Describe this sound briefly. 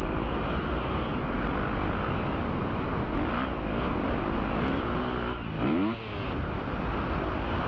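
KTM 250 motocross bike's engine revving hard under the rider, heard close up from the bike itself, its pitch climbing and dropping again several times as the throttle is worked.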